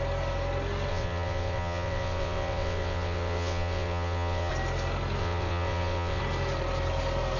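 Belarus MTZ-82 tractor's four-cylinder diesel engine running steadily under load as it pulls a three-furrow plough through hard, dry soil.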